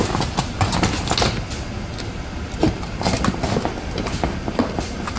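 A Pomeranian's paws and claws scrabbling and scratching inside a plastic tub as it tussles with a plush teddy bear. It makes irregular light clicks and rustles.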